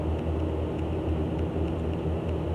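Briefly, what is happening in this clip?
A steady low mechanical hum with a constant drone, unchanging throughout.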